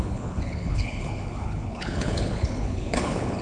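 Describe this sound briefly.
Badminton rackets hitting a shuttlecock: sharp cracks at irregular intervals during rallies, echoing in a large hall, over a background of players' voices.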